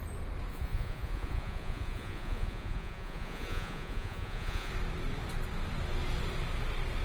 walking in the Nong'an St.., Traffic Sound, toward Songjiang Rd., Binaural recordings, Zoom H4n+ Soundman OKM II